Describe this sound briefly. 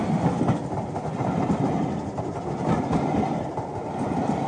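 A 00 gauge model train running past close by, its wheels rumbling and clicking over the rail joints.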